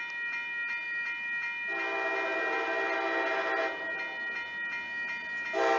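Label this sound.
train horn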